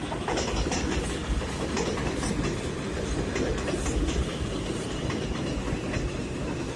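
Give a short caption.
R142 subway train rolling into an elevated station, its wheels clacking over the rail joints and the running noise building as the cars pass close by.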